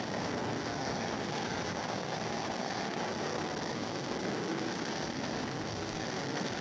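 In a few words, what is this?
motorcycle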